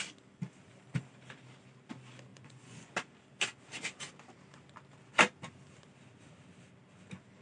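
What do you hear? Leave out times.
Scattered plastic clicks and knocks as a folding phone screen magnifier is handled, unfolded and set on a table.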